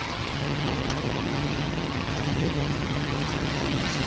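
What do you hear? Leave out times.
Heavy downpour: a steady hiss of rain falling on a flooded street and on running runoff water.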